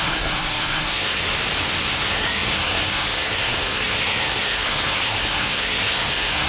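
Rain falling steadily in a thunderstorm: an even, unbroken hiss.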